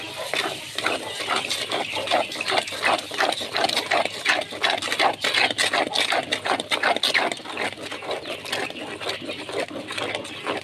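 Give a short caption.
Wooden spoon stirring and scraping semolina and sugar in a clay pot, a fast run of gritty scraping strokes.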